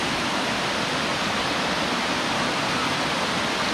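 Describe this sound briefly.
Rushing water of a shallow, boulder-strewn stream tumbling over small cascades.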